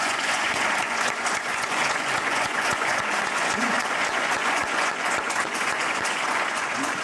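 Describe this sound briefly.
A crowd applauding.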